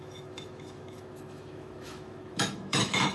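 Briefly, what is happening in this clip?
Kitchenware knocking and clinking against a glass mixing bowl as brown sugar is tipped in from a ceramic bowl and a wooden spoon goes in.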